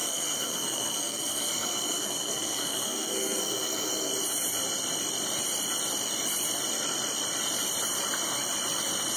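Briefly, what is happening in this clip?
Steady high-pitched insect chorus of a summer evening, such as crickets, with a faint regular pulsing on top.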